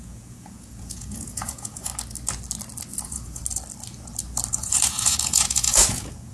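Clear plastic shrink-wrap on a small cardboard toy-car box being handled and picked open: faint ticks and crinkles that build into a burst of crinkling, with one sharp snap about five and a half seconds in.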